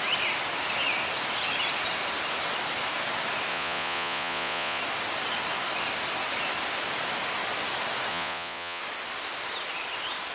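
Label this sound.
stream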